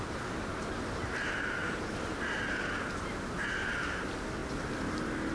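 A crow cawing three times, each caw harsh and about half a second long, over a steady low background rumble. A low humming tone comes in near the end.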